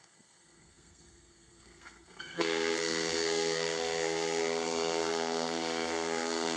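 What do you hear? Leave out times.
Ship's horn of the CSL Assiniboine, a Great Lakes self-unloading bulk freighter, sounding three long blasts of one deep, steady note rich in overtones.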